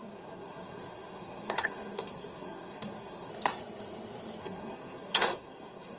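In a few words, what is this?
ladle and pot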